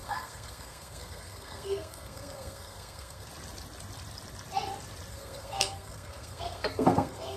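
Minced chicken simmering in sauce in a frying pan, a soft steady sizzle, with a few small knocks and a sharp click about six seconds in.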